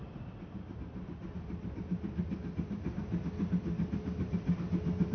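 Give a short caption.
Narrow-gauge train coaches rolling past, wheels clattering over the rail joints.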